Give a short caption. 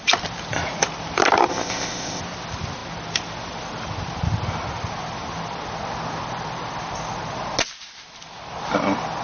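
Ruger Mark I break-barrel spring-piston pellet pistol being handled, cocked and fired.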